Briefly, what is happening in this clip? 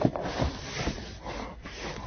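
Cardboard box and plastic-wrapped packaging being handled and shifted: an irregular run of light knocks and taps.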